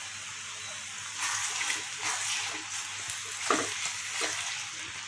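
Red chilli and ginger-garlic paste sizzling in hot oil in a kadhai, a steady hiss. From about a second in, a spoon stirs and scrapes through the paste, mixing in the salt.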